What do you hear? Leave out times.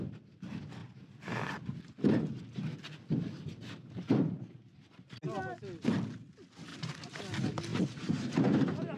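Fired clay bricks knocking together as they are handed up and stacked in a truck bed.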